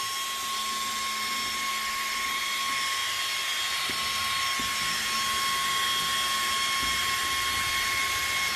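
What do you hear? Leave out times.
Small square DC cooling fan spinning up.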